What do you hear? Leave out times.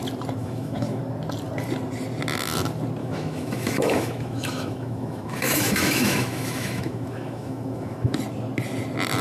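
Eating by hand from a ceramic plate: fingers gathering rice and vegetables against the plate.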